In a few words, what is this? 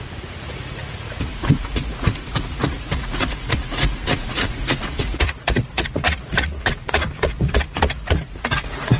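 digging tool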